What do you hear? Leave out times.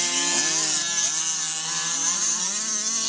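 Small two-stroke gas engine of a 1/5-scale Losi RC truck, revving up and backing off again and again as it is driven around a dirt track, with a buzzing, chainsaw-like tone.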